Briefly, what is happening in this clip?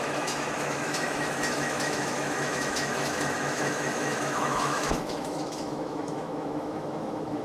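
Old Monarch engine lathe taking a heavy roughing cut, 0.300 in deep, on a 3.5-inch 1045 steel shaft with an LNMX carbide insert under flood coolant: steady cutting noise with splashing coolant and a patter of flying chips.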